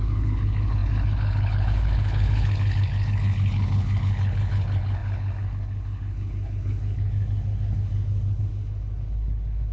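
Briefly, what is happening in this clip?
Dodge Charger Scat Pack's 6.4-litre Hemi V8 with long-tube headers idling: a steady, deep, even-pulsed exhaust rumble.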